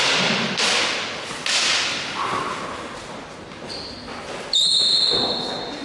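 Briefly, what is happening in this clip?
Steel training longswords clashing in sparring.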